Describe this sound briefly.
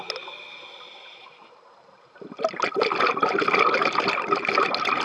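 Scuba regulator exhaust bubbles heard underwater.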